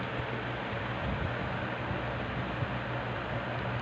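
Steady low mechanical hum with an even hiss over it, unchanging throughout.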